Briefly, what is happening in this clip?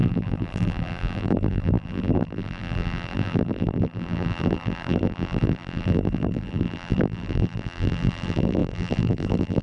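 Jet engines of a Vueling Airbus A320-family airliner at takeoff thrust as it rolls down the runway past the listener.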